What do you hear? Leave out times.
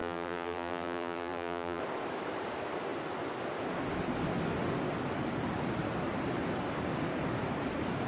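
Fast mountain river rushing over rocks and boulders: a steady, unbroken roar of white water.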